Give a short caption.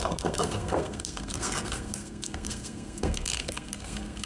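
Hard plastic parts of a Transformers Starscream action figure clicking and rattling as it is handled and its pieces are pushed and tabbed together: a steady run of small clicks.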